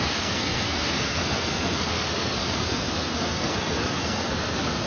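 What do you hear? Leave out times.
Waterfall rushing.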